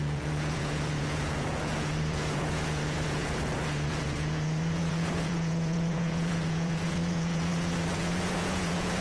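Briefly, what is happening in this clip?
Electric motor and propeller of a Parkzone T-28 RC model plane droning steadily in cruise, heard from the plane's onboard camera with wind rushing past.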